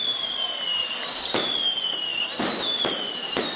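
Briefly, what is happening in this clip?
Fireworks.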